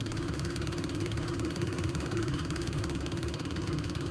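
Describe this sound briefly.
Motor of a small wooden riverboat running at a steady speed under way, an even unchanging drone.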